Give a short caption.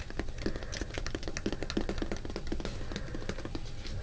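Close-miked ASMR tapping and scratching.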